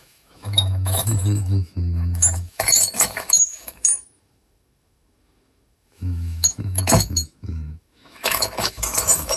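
Hardened-steel end mills clinking against one another as a hand rummages through a loose pile of them, in two clusters of sharp clinks: about two and a half seconds in and again near the end. Between them come low, steady hums, a man's voice without words.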